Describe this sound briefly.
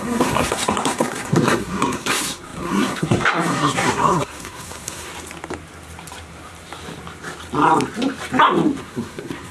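Ten-week-old golden retriever puppies playing rough, with short growls and barks among knocks and scrapes of paws and bodies on a cardboard tube and the floor.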